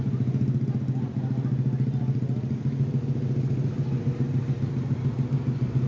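An engine idling steadily, with a fast, even firing beat.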